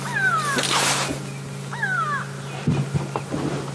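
Grey go-away-birds giving alarm calls: two drawn-out, falling calls, one near the start and one about two seconds in, faint over a low steady hum. The guide takes the calls to be aimed at a spotted hyena, which is unusual for this bird.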